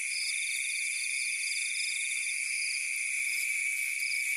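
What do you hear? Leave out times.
Night chorus of insects and frogs: steady high-pitched trilling.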